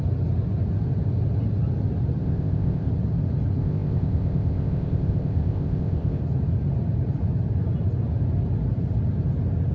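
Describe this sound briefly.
Steady drone of an Embraer E190 airliner heard from inside the passenger cabin: the noise of its CF34 turbofan engines and the airflow, strongest in the low range, with a faint steady high whine and no change in pitch or loudness.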